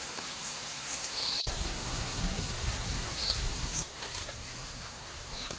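Outdoor rural ambience: a steady hiss with a few short bird chirps, and a low rumble from about one and a half seconds in to nearly four seconds in.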